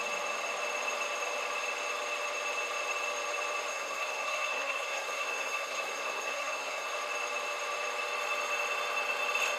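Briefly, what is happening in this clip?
Monarch engine lathe running while a threading tool cuts the stainless steel seal ring of an impeller.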